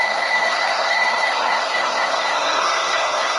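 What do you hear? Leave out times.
Hand-held hair dryer running steadily, a continuous rush of air with a steady high whine, its nozzle held close against a dog's fur.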